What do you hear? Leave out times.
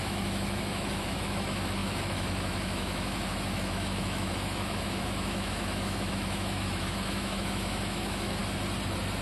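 Mahindra Yuvo Tech+ 575 DI tractor's diesel engine running at a steady speed, with no change in pitch or level.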